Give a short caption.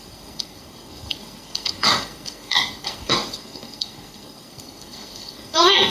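Tableware being handled.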